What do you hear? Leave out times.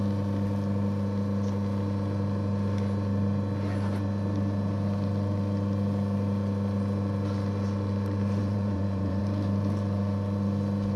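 Electric mochi maker's motor humming steadily as its paddle turns and kneads steamed glutinous rice into mochi.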